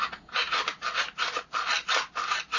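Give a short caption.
Polymer AR-15 magazine being handled.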